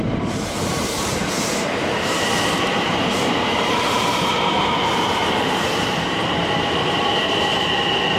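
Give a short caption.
Kuroshio limited express electric train pulling in and slowing at the platform.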